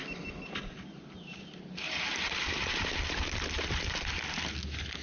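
Rustling and handling noise from an angler's sleeves and hands working a baitcasting rod and reel, with a few sharp clicks near the end.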